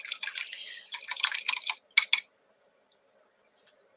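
Light clicks and scratchy taps in quick clusters over the first two and a half seconds, then a single click near the end: small painting tools being handled on the work table.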